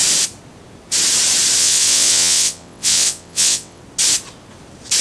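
Paasche hobby airbrush hissing as it sprays Duracoat in six bursts: one long spray of about a second and a half, the others short, quick pulls. The paint cup is running low on Duracoat.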